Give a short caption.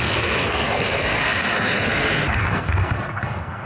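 Explosive charges felling steel guyed radio towers.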